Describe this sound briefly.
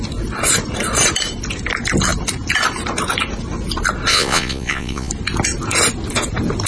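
A man eating spicy braised bighead carp head close to the microphone: irregular wet chewing and mouth sounds, broken by sharp clicks of chopsticks against a metal bowl.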